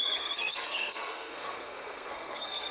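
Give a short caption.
Rainforest ambience: many birds calling together, with quick chirps, short whistled phrases and a lower rapid series of evenly spaced notes repeated now and then. A steady high insect buzz runs underneath.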